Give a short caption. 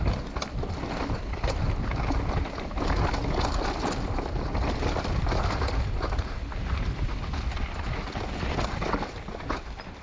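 Mountain bike riding fast down a dirt and rock trail.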